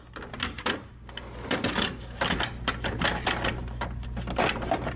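Quarters clicking and clinking as they are loaded into the coin tubes of a vending machine's coin changer: irregular metallic clicks, several a second, over a low steady hum.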